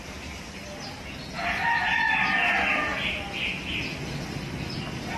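A rooster crowing: one long call starting about one and a half seconds in, trailing off into a few shorter notes.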